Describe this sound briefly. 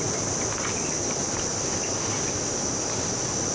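Chorus of insects chirring steadily in a single high, shrill band.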